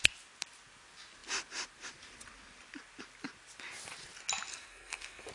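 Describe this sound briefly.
Small dog with a pacifier in its mouth, making short sniffs and snuffles through its nose, with a few sharp clicks.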